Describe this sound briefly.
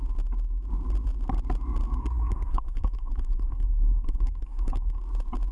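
Mountain bike ride heard through heavy wind rumble on the microphone, with frequent small rattles and knocks as the bike rolls over a paved path and a bumpy grass-and-dirt trail.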